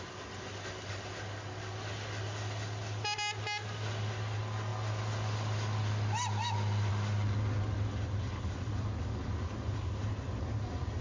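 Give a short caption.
Steam locomotive B25 03, a four-cylinder rack-and-adhesion tank engine built in Esslingen in 1902, running with its train.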